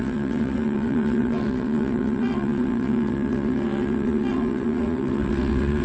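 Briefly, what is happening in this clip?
A fishing boat's engine running steadily while underway, an even hum with no change in pitch.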